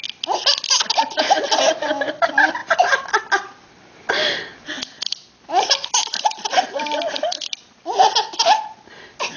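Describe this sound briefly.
A baby laughing hard in repeated bouts of belly laughter, each bout a rapid run of short pitched bursts, with brief breaks between them.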